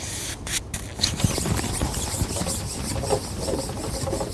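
Long carbon match-fishing pole being shipped out, sliding through the angler's hands with irregular rubbing and scraping, and a few sharper scrapes in the first second and a half.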